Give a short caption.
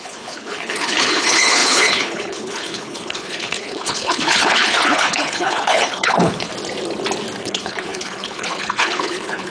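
Water trickling steadily into a stock-tank pond, most likely the return flow of the pond filter.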